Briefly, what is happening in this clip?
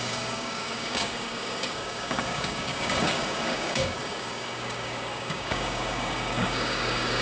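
Countertop oven being loaded.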